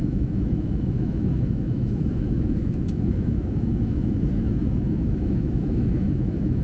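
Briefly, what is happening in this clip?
Steady low rumble of a Boeing 737 airliner's engines and airflow heard from inside the passenger cabin in flight, with a faint steady high whine above it.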